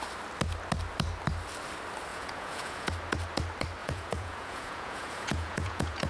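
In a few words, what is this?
knocking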